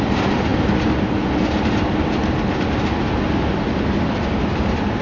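Steady road and drivetrain noise inside a Tiffin motorhome's cab cruising at highway speed: tyre and wind rumble with a faint low engine hum, even throughout.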